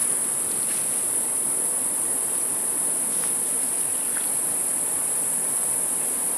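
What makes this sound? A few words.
insects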